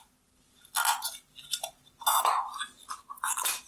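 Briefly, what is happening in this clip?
Hard plastic turn-signal lens and chrome-plated reflector being handled and pried apart by gloved hands: short crackling and scraping bursts.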